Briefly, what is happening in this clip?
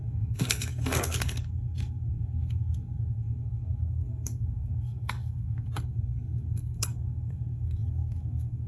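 Light ticks and crinkles of paper and plastic backing as adhesive foam squares are peeled off their sheet and pressed onto a die-cut paper embellishment.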